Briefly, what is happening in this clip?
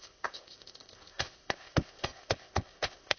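Wooden pestle pounding red chilies, garlic and salt in a mortar: a few scattered knocks.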